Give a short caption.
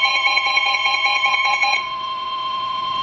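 NOAA weather radio receiver sounding its rapid pulsing alert alarm for a severe thunderstorm warning.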